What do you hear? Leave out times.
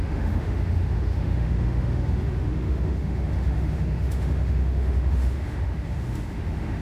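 MAN ND323F double-decker bus running on the road: a steady low engine and road rumble with a faint whine that slowly rises and falls as it changes speed.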